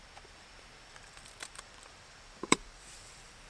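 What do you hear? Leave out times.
Small scattered clicks and taps from a seasoned-salt container being handled and opened.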